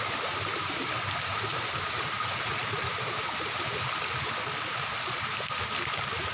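Steady rushing of flowing floodwater, even and unbroken, with a faint steady high tone over it and a couple of light clicks a little past five seconds in.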